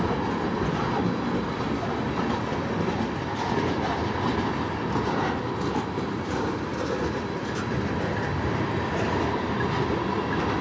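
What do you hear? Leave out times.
Freight train tank cars and covered hoppers rolling past, steel wheels clacking over rail joints above a steady loud rumble.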